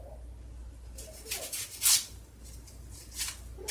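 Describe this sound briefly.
Dry, papery onion skin crackling and tearing as it is peeled off with fingers and a kitchen knife, in several short irregular bursts.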